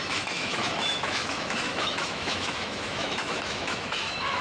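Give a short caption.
Freight train of empty log flatcars rolling steadily past: a continuous rumble and rattle of the cars, with a quick run of wheel clicks and clacks over the rail joints.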